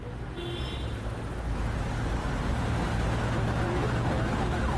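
Street traffic noise with a steady low rumble. Near the end a siren starts up, wailing quickly up and down.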